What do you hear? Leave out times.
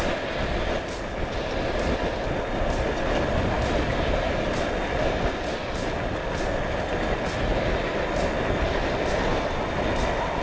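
Motorcycle riding at road speed: a steady rumble of engine, tyres and wind rush on the microphone.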